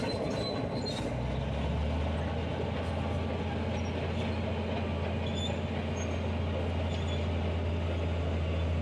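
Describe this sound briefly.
Diesel engine of a heavy earthmoving machine running steadily under load while pushing gravel.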